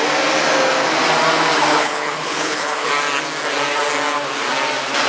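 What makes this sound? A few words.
race car engine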